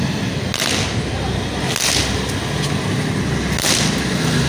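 Small firecrackers popping sporadically on a concrete floor: three sharp cracks, the first a quick double, spaced about a second or two apart, over a faint low rumble.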